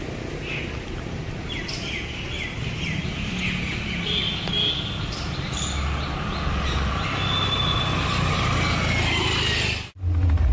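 Outdoor ambience: birds chirping over a low steady rumble that grows louder towards the end. The sound breaks off abruptly about nine and a half seconds in and comes back as a louder low rumble.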